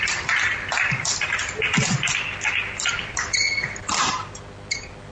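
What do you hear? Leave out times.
Voices in a large sports hall, with many scattered sharp taps and clicks at irregular intervals.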